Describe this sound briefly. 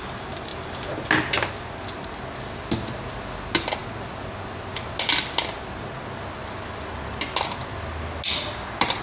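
Scattered clicks, taps and light knocks of small hand tools and plastic parts as a dimmer switch is fitted into an old plastic camera body.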